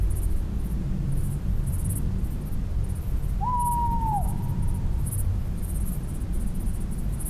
Soundscapes > Nature
AMBIANCE nocturne chouette hulotte + insectes (niveau bas) - night atmosphere with tawny owl, very low record
Une ambiance enregistrée de nuit, silence et chouette hulotte, niveau très faible (à remonter) - night atmosphere with tawny owl and insects, silence, very low record, couple ORTF